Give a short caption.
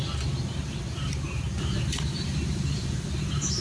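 Birds chirping now and then over a low outdoor rumble.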